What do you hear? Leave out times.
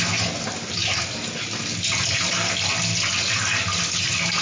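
Tap water running steadily through broccoli florets in a perforated steel colander and splashing into a stainless-steel sink, as the florets are rinsed and turned by hand.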